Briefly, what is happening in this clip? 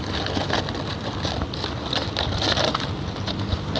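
Hands working through a wet cast net and its iron chain weights on a plastic tarp.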